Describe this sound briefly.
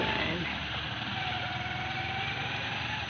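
Motorcycle engine of a sidecar tricycle running steadily as it pulls away, fading gradually as it moves off.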